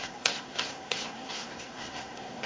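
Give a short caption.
Wire whisk beating egg yolks in a stainless steel pot: quick, even clicks of the wires against the pot. There are also scattered knocks and two louder ringing metal clanks, from bowls being moved and set down.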